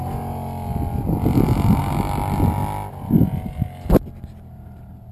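Motorcycle engine fading as the bike rides away up the road, with wind gusting on the microphone in the middle. A sharp click a little under four seconds in, and a fainter one near the end.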